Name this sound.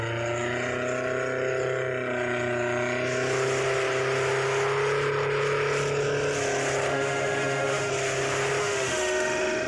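boat engine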